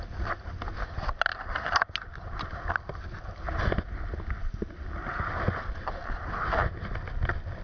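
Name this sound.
wind noise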